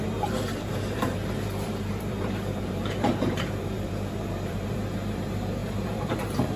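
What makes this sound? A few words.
juice press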